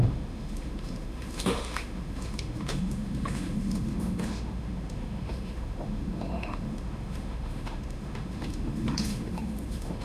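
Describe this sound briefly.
Close-miked chewing of honey-glazed rotisserie chicken: wet mouth sounds and lip smacks. Scattered sharp clicks run through it.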